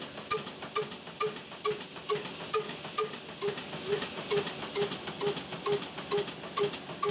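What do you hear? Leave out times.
Desi Kala oil engine, a slow-running single-cylinder horizontal diesel with heavy flywheels (billed as 22 HP at 300 RPM), running steadily.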